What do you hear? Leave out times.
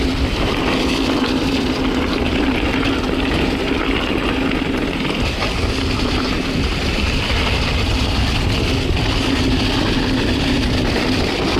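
Mountain bike descending a dirt singletrack at speed: tyres rolling over the trail and the bike rattling continuously, with a steady low hum running through it and wind buffeting the microphone.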